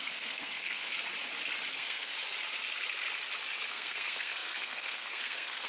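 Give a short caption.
Small waterfall spilling down a rock face into a shallow pool: a steady, unbroken splashing rush of water.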